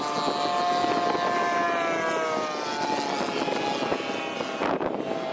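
Engine of a large radio-controlled model warplane flying a pass, a steady propeller-engine note whose pitch falls slowly as it goes by. About five seconds in the sound breaks off abruptly and a different engine note takes over.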